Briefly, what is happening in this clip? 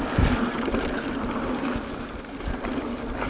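Mountain bike riding fast down a dirt trail: tyres rolling with a steady hum, wind buffeting the microphone, and the frame and parts knocking and rattling over bumps, with a few louder jolts.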